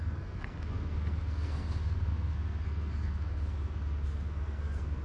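Wind buffeting the microphone as a steady low rumble, with a few faint high chirps over it.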